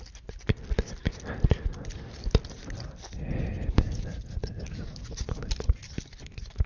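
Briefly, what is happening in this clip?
Fingertips scratching and flicking the dry scales of a pine cone held close to the microphones: irregular, dry crackles and clicks.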